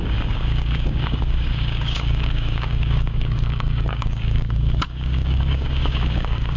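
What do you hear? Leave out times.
Wind buffeting the camera's microphone.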